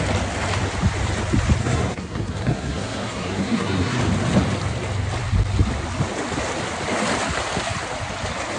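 Strong wind buffeting the microphone over waves washing against the shore rocks: a steady rushing noise with a low, gusting rumble.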